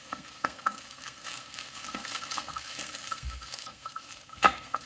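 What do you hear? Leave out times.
Plastic wrapping crinkling and rustling as small vinyl figures are unwrapped by hand, with scattered light clicks and taps.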